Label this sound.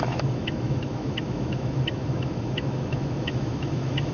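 hum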